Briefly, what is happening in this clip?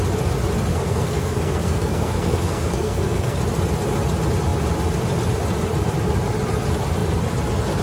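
Self-propelled combine harvester running steadily while harvesting paddy: its diesel engine and threshing machinery make an even, unbroken noise with a few steady hums.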